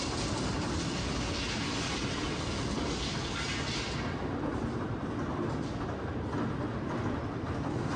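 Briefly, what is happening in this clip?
A rail vehicle running along its track.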